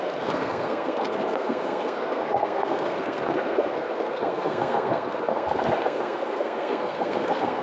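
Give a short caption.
River current running steadily over a shallow stony bed, with a few brief small splashes at the surface.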